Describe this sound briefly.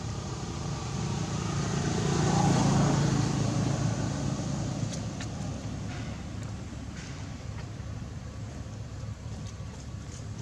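A motor vehicle passing by.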